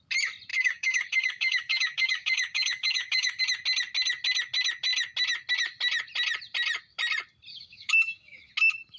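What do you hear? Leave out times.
Grey francolins calling.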